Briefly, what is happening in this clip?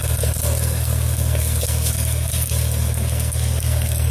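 An engine running at a steady low drone.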